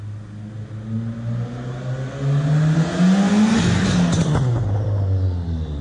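Subaru WRX turbocharged flat-four with an aftermarket exhaust under hard throttle: the exhaust note climbs to a loud peak about three and a half seconds in, with a few short crackles at the top, then falls away.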